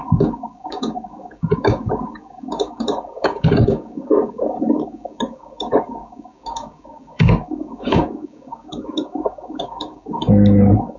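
Scattered computer mouse clicks, irregular and mostly faint, two sharper ones in quick succession a little after the middle. Near the end there is a short voiced hum from the person at the desk.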